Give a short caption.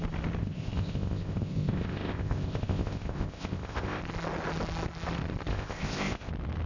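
Multirotor drone's electric motors and propellers humming steadily, with wind noise on the microphone.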